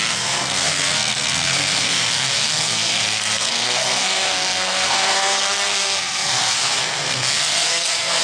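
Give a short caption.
Engines of several compact demolition-derby cars revving at once, their pitches repeatedly rising and falling, loud the whole time.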